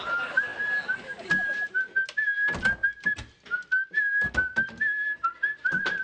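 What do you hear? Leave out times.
A man whistling a tune, a run of short held notes, while several sharp knocks of cupboard doors and kitchen items being handled sound.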